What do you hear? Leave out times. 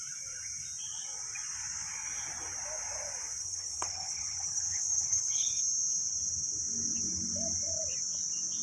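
A steady, high-pitched insect drone that never lets up.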